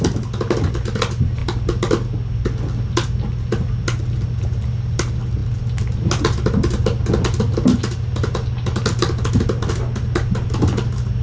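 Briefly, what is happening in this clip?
Typing on an Apple MacBook laptop keyboard: runs of quick key clicks.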